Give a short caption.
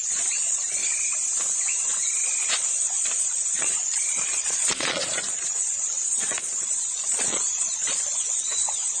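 Steady high-pitched drone of insects such as crickets or cicadas.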